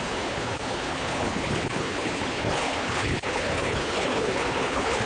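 Water from a burst water main welling up through the broken road surface and rushing across the street: a steady rushing noise.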